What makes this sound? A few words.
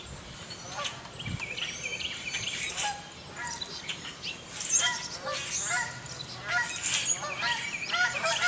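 goose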